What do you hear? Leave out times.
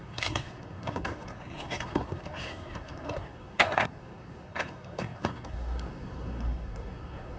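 Stiff clear plastic blister packaging being handled and pulled apart, an irregular string of crackles and clicks.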